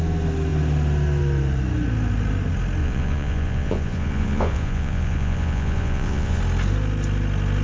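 Compact track loader (skid steer) engine running, its pitch falling over the first couple of seconds as it settles to a steady idle, with a shift in engine speed about seven seconds in.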